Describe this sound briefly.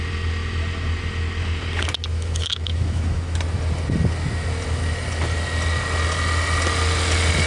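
Ford 2.3 L EcoBoost turbocharged four-cylinder engine idling steadily.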